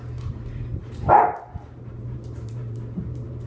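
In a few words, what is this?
dog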